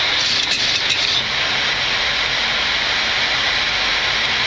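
Steady cockpit noise of a Boeing 737 on final approach in landing configuration, gear down and flaps 30: air rushing over the airframe mixed with the engines. A few faint clicks come about a second in.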